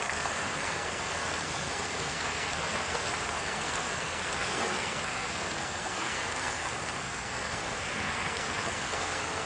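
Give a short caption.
Small waves lapping at the shoreline: a steady wash of shallow water over sand, with a few brief louder splashes as ripples break at the water's edge.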